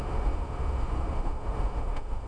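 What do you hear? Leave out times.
A car crash recorded from inside the car: steady road and engine rumble while driving.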